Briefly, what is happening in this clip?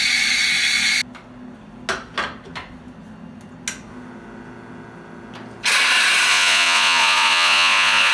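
Espresso machine steam wand blowing steam into a stainless pitcher of cleaning water.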